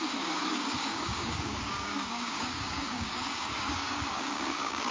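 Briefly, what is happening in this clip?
FM radio receiver on a weak station: steady static hiss with faint programme audio barely showing through underneath.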